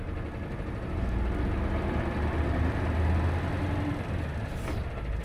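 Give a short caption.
Cabin running sound of a 1996 Isuzu Cubic KC-LV280N diesel city bus.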